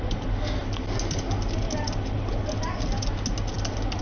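Computer keyboard being typed on: a quick run of light key clicks, thickest from about a second in, over a low steady hum.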